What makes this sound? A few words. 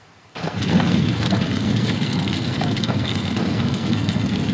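fire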